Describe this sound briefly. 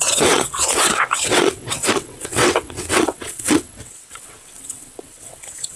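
Soft crunching of snowball shaved ice being chewed, close-miked at the mouth.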